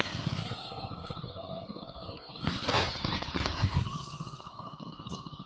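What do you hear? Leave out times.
Outdoor ambience.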